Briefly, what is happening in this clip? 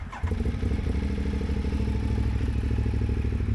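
Ducati L-twin motorcycle engine started on the electric starter.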